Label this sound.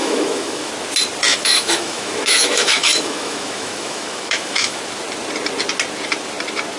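metal rod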